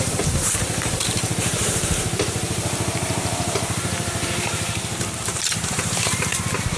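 A small engine running steadily with a fast, even chugging beat, with a few sharp clicks over it.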